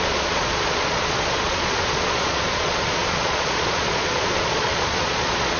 撒固兒瀑布, Hualien City - waterfall
waterfall
Zoom H2n MS+XY +Spatial Audio
Hualien City, Hualien County, Taiwan, 14 December 2016